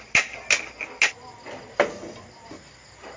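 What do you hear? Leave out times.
Knife chopping onions on a wooden cutting board.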